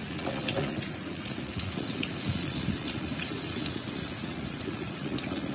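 Water running and splashing steadily, with faint scattered ticks.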